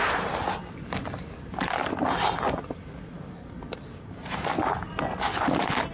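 Hands digging into and crumbling dry, gravelly dirt in a plastic tub: gritty crunching and rustling in several bursts, the loudest near the end.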